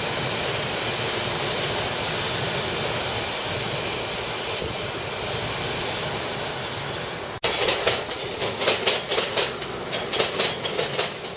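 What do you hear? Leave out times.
London Underground S-stock trains running along the tracks with a steady rumble and a faint high whine.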